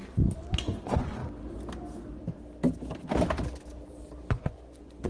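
Handling and household knocks: a heavy thump at the start, then scattered sharp knocks and clicks, with a faint steady hum underneath.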